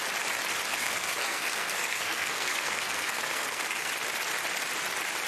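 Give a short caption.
Audience applauding steadily.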